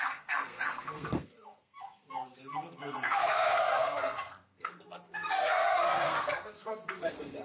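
Domestic turkeys gobbling, with two long, loud gobbles in the middle, each lasting over a second.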